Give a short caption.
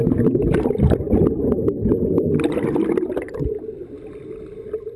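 Muffled underwater rumble and gurgling, as heard through a camera's waterproof housing, with repeated louder surges of scuba exhaust bubbles.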